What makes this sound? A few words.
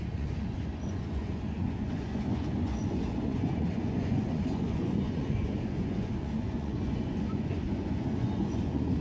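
freight train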